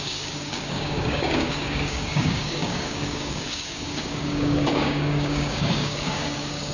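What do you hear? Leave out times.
Automatic rotary pouch packaging machine running.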